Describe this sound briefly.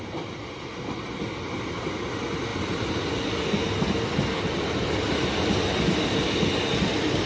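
Class 150 Sprinter diesel multiple unit running along the platform road.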